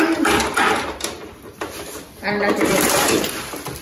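Mostly a person's voice: a short word at the start, then low talk from about two and a half seconds in, with a few faint clicks in the quiet stretch between.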